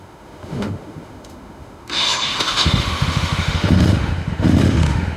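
Honda Shadow Aero 1100's V-twin engine being started: it cranks and catches suddenly about two seconds in, then runs with two blips of the throttle.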